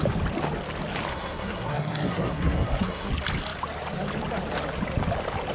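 Small waves lapping against a kayak, with wind rumbling on the microphone and a few light knocks; the sound fades out at the end.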